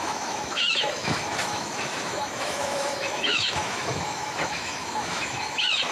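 An African elephant scraping and kicking at dry sand with its front foot, digging for water under a dried-up riverbed: three short scuffs of sand about two and a half seconds apart, over faint outdoor ambience.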